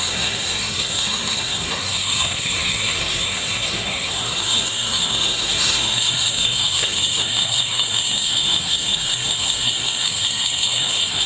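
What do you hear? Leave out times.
Insects chirping in dense summer vegetation.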